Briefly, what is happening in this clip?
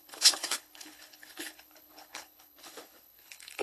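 Packs of 2023 Topps Chrome Cosmic baseball cards being torn open by hand: the wrappers crinkle, with sharp rips at irregular intervals.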